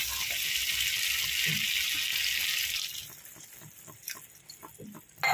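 Hot fried masala sizzling in a pan as water is poured in, a steady hiss that dies away about two and a half seconds in. Faint bubbling follows, with one sharp knock near the end.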